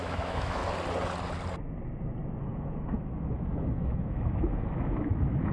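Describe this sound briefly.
Wind rumbling on the microphone over small waves lapping on a sandy beach.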